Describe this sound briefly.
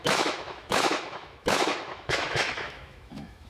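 Pistol shots fired in fast strings during a practical-shooting course of fire: about twenty sharp reports with short ringing echoes, in quick pairs and threes.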